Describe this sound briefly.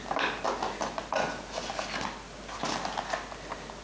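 Scattered short knocks, scrapes and rustles from hands opening a trading-card box: the hinged wooden inner box is opened and a card pack lifted out of it.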